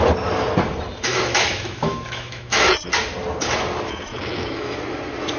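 Hand-operated lever drum pump on an oil drum being worked, its handle strokes knocking, with a short high squeak on several strokes and one longer squeal about three and a half seconds in.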